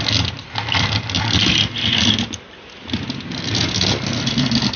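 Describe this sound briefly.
RC Mecha-Dog robot dog toy walking on a wooden floor: its small electric motor and gears whir and its plastic legs clatter.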